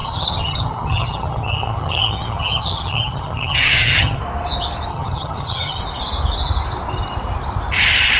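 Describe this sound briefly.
Garden birds chirping and calling throughout, with about nine short, louder, harsh calls spread through it, over a low rumble.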